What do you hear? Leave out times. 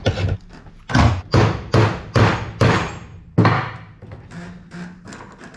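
Hammer blows driving a tight-fitting steel bolt through a hollow pole and fishing sinker clamped in a bench vise.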